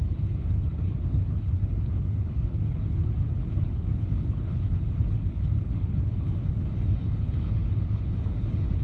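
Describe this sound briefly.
Boeing 747-400 jet engines heard from inside the cabin over the wing: a steady low rumble that grows gradually louder as the jet taxis.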